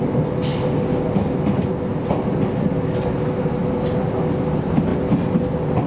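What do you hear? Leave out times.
Kintetsu electric commuter train running at steady speed, heard from inside the passenger car: a continuous rumble with two steady humming tones and scattered clicks from the wheels passing over rail joints.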